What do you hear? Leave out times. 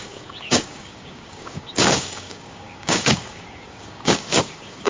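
Hand-held blades slashing through dry grass and brush.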